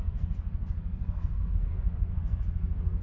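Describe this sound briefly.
A vehicle running with a steady, heavy low rumble and a rapid even pulsing.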